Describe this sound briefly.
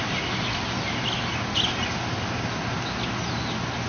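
Outdoor ambience: a steady low rumble with scattered faint bird chirps.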